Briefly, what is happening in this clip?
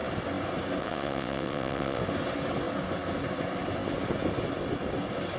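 Kubota DC-70G Plus combine harvester running steadily with its diesel engine under load as it harvests rice, growing gradually fainter as the machine moves away.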